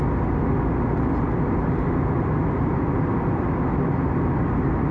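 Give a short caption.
Steady cabin roar of an Airbus A321neo in flight, engine and airflow noise heard from inside the passenger cabin, with a faint steady hum running through it.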